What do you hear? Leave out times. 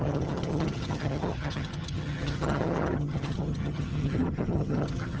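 Wind noise on a bike-mounted action camera's microphone as an enduro mountain bike descends a dry, rocky dirt trail, with the tyres rolling and the bike rattling and knocking over rocks and roots.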